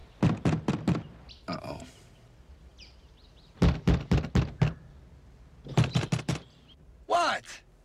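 Knocking on an RV's door: three bouts of quick raps, each of four or five knocks, a few seconds apart.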